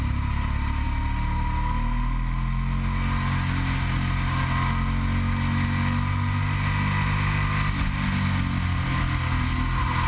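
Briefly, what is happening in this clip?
Yamaha TDM 900's parallel-twin engine running at speed, its pitch rising and falling with the throttle, under a steady rush of wind noise.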